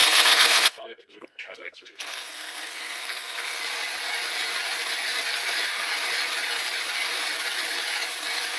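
Ultimate Edge belt sharpener running with a 60-grit belt while a spindle roughing gouge held in a jig is ground on it, a steady grinding hiss. The noise cuts out about half a second in, returns after about a second and runs on steadily at a somewhat lower level.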